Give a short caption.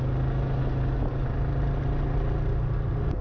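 Motor scooter engine running steadily while being ridden along a road, heard from the rider's seat.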